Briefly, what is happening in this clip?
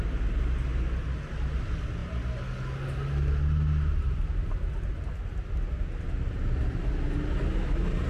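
Street traffic.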